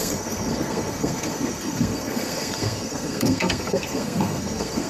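Water lapping and sloshing, with a faint steady high tone and two sharp clicks about three and a half seconds in.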